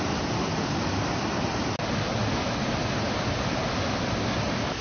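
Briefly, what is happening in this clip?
Waterfall pouring over rock ledges, heard up close as a steady rush of falling water.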